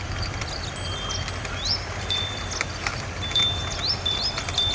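Birds calling in short repeated whistles, each a quick rising note paired with a short flat note, over a low steady outdoor rumble.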